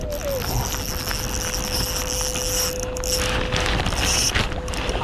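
Insects buzzing steadily in high, even bands, with some rustling handling noise and one sharp click near the end.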